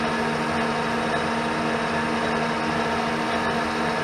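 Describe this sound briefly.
Metal lathe running steadily under power, its chuck spinning, giving an even hum with several steady tones from the motor and gearing.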